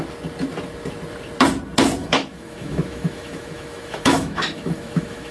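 A chisel being struck to chop out a hole through a hardwood plane body: three sharp knocks in quick succession a little under one and a half seconds in, then two more near the end, with lighter taps between.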